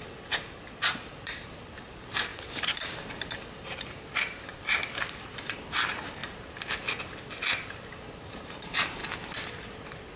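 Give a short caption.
Small scattered clicks and short scrapes of metal parts being handled as the rod and seal of a VGT turbo air actuator are worked into its housing by hand.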